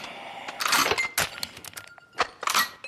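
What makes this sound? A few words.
metal clatter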